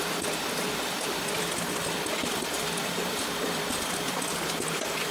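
A few faint, soft taps of a small ink pad being dabbed onto a lace ribbon lying on paper, with quiet room tone between them; two taps come close together near the end.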